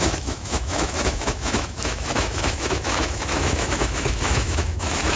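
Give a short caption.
Loose redwood sawdust mulch pattering and rustling as it streams out of a cloth bag onto a mound, a dense rapid run of tiny impacts with a couple of brief breaks.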